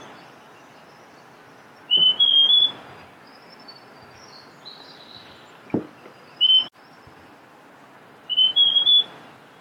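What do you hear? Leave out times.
Male large niltava (Niltava grandis) singing.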